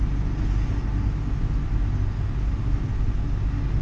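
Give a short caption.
Uijeongbu light rail train (a Siemens VAL 208 car) running along the line with a steady low rumble.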